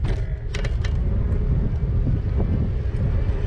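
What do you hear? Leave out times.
Riding noise from an e-bike on a tarmac road: wind rumbling on the microphone and tyre noise, over a steady low hum from the motor, with short clicks and rattles scattered through it.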